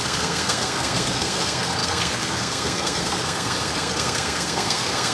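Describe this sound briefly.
Steady background noise with no distinct events.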